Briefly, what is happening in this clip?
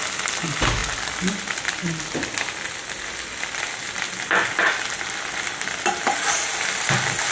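Chopped eggplant frying in oil in a nonstick kadai while it is stirred: a steady sizzling hiss with irregular sharp knocks and scrapes of the stirring utensil against the pan.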